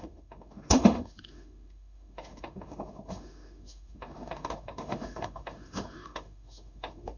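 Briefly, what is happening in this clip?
Scalpel blade scraping and shaving down a moulded plastic stub on a car dashboard storage lid, to level it off after the old catch was cut away. The scraping is uneven.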